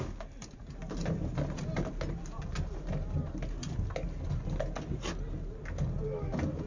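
Din of a mock melee: many voices shouting at once, with frequent sharp knocks of weapons striking shields and wood.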